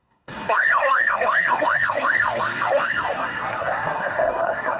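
Animal-rescue ambulance van's siren wailing in quick, repeated rising-and-falling sweeps, about two and a half a second, starting about half a second in. In the second half the sweeps blur together.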